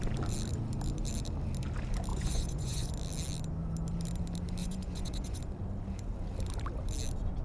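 Small ultralight spinning reel clicking rapidly in runs as its handle is cranked to reel in a hooked fish.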